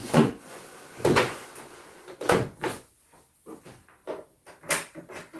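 Hard plastic knocks and scrapes as an embroidery machine's detachable embroidery unit is handled and fitted onto the machine's bed. There is a series of separate clunks, the loudest near the start.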